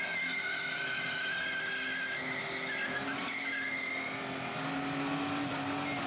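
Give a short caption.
Ford AU Falcon doing a burnout.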